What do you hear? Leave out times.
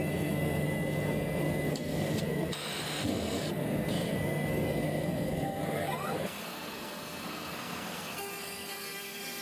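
Homag BAZ 32/50K Optimat CNC machining centre routing and drilling wood panels: a loud, steady rush of cutting noise with a spindle hum, changing abruptly a few times.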